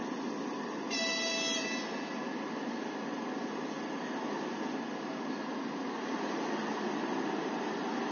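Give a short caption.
TEP70BS diesel locomotive running steadily.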